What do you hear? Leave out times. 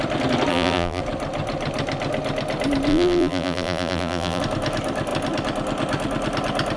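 Electric sewing machine stitching a seam through folded cotton fabric, running steadily with rapid, even needle strokes.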